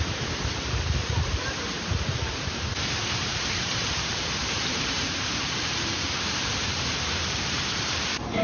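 Steady rush of splashing water from a tiered garden fountain, brighter and stronger from about a third of the way in. Before that, low gusts of wind rumble on the microphone. Near the end the water sound cuts off abruptly.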